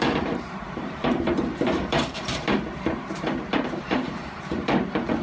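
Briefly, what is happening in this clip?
Locking pliers working a broken exhaust manifold stud, built up with MIG weld, out of an aluminum LS cylinder head: irregular sharp metal clicks and clanks as the jaws are clamped, repositioned and twisted on the steel stud.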